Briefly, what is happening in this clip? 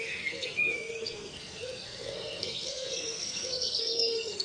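Dawn chorus of many songbirds singing over one another.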